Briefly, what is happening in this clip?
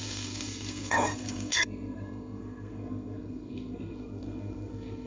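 Hot ghee sizzling as fried cashews and almonds are tipped out of a small kadai into the mashed green gram, with a steel spoon scraping and clicking against the pan.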